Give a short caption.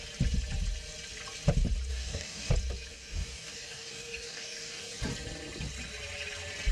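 Water running steadily from a supply line into a clogged kitchen sink drain, filling the blocked line to test it for leaks and find how far out the blockage is. A steady hiss with a pitched tone under it, and several dull knocks.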